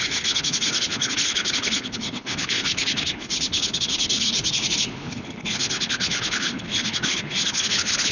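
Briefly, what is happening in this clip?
Sandpaper rubbing over the outside of a brass bowl in quick back-and-forth strokes, a steady scratchy rasp in runs broken by several short pauses.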